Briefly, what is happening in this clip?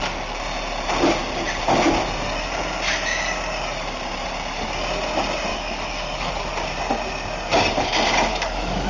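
Peterbilt refuse truck with a Wayne Curbtender automated side-loader body: the engine runs loud and revs as the hydraulic arm grabs, lifts and dumps a wheeled trash cart, with repeated clanks and bangs of the cart and arm.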